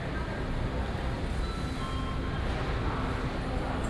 From the station hall, Through the underground road, To the station platform
West District, 嘉義火車站第二月台